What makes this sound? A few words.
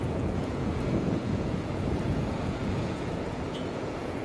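traffic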